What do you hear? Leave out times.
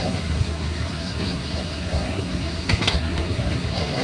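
Flowerpecker giving short, high chips at irregular intervals, over a steady low hum.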